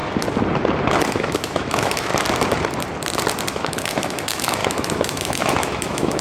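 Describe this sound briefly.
Fireworks and firecrackers going off all around in a dense, unbroken run of sharp bangs.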